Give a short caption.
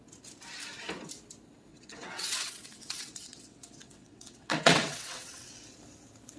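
Metal sheet pan being pulled out of an oven across the wire rack.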